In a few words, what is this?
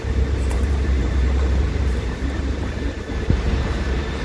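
street traffic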